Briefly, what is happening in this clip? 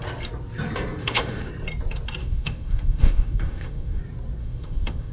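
Irregular light clicks and taps of hands working wire connectors and terminals on an air-conditioner contactor, over a low steady rumble.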